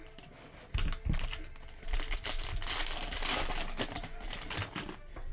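A couple of light knocks, then a foil trading-card pack wrapper crinkling loudly in the hands for about three seconds as it is worked open.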